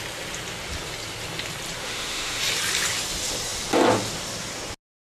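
Spiced drumstick-and-potato sabji frying with a low, steady sizzle in a hot kadhai; about four seconds in, water is poured in and hits the hot pan with a sudden loud hiss that quickly dies down.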